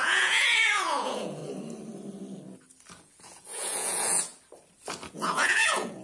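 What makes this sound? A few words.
cat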